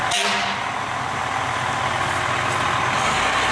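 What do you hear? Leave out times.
2004 American LaFrance Eagle fire engine's diesel engine running steadily.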